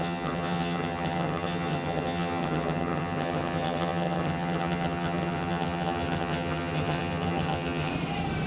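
DART Kinkisharyo light rail vehicle running past close by, a steady loud rumble of wheels on rail with a constant low hum. Near the end a rising whine sets in as a train picks up speed.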